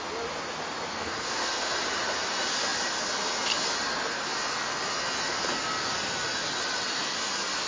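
Steam locomotive letting off steam in a steady hiss, which grows louder about one and a half seconds in; a single sharp click sounds about three and a half seconds in.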